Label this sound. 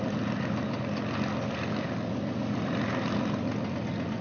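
aircraft engine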